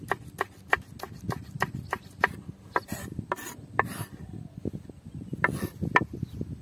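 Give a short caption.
Chef's knife chopping onion and green chilli on a wooden cutting board.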